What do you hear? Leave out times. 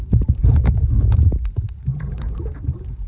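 Underwater ambience heard through a camera submerged in the sea.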